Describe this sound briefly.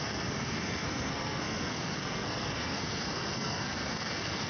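Ocean surf breaking on a sandy beach: a steady, unbroken rush of waves.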